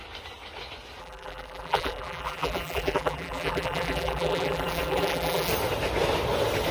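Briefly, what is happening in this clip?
Train running on rails, with wheels clicking over rail joints.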